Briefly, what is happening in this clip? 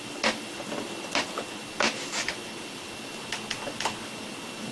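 Small sharp clicks of a NiCd battery cell pack and its nickel tabs being handled with a metal tool.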